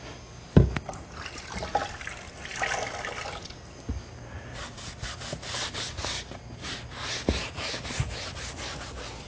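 A damp cloth wiping across a sheet of plywood in soft rubbing strokes, dampening the wood before gluing, with a little water from wetting the cloth in a bucket. A sharp knock comes about half a second in.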